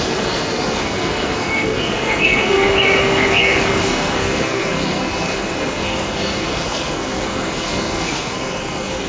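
Small birds chirping in short repeated phrases over a steady outdoor hiss. The loudest run of chirps comes one and a half to three and a half seconds in.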